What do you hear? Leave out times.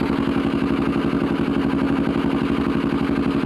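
Kawasaki D-Tracker 250's single-cylinder four-stroke engine idling steadily and loudly through a Delta Barrel 4 exhaust with its silencer insert taken out, giving an open, unsilenced exhaust note.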